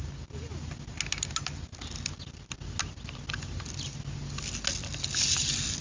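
Lever of a lever-action BB rifle being worked to cock and pump it: a quick run of sharp clicks about a second in, then single clicks, a louder click about four and a half seconds in followed by a brief hiss.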